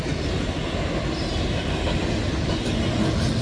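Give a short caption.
Intermodal freight train rolling past, its double-stack container cars and trailer flatcars making a steady rumble of wheels on the rails with occasional clacks.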